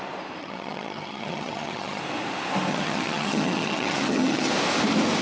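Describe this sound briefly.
Odakyu 50000 Series VSE Romancecar limited express running through a station without stopping: the sound builds as it nears.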